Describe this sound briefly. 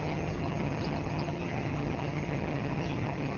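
Steady outdoor background hum and hiss.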